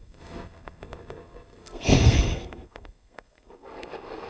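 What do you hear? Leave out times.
Heavy breathing and sighs close to a helmet microphone.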